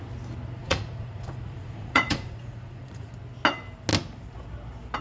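Rolling pin working a sheet of dough, knocking against a glass baking dish and the counter about seven times at uneven intervals, some knocks with a short glassy ring.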